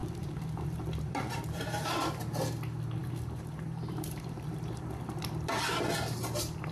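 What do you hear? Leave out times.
A spoon stirring a thick pot of dal and curry for sambar, scraping and clinking now and then against the metal pot, over a steady low hum.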